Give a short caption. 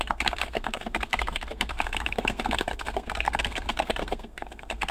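Steady fast typing on a modded Happy Hacking Keyboard with Topre electrocapacitive switches: 55 g rubber domes, Novatouch sliders, Hypersphere silencing rings and PBT keycaps, a dense run of keystrokes.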